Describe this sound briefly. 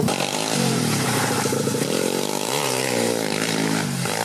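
Four-stroke pit bike engine being ridden hard, its pitch climbing and falling as the rider revs and shifts, accelerates and backs off.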